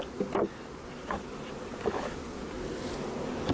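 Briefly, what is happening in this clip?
A honeybee colony buzzing steadily at an open wooden hive, with scattered sharp wooden knocks and clunks as the hive boxes, frames and cover are handled and the hive is closed.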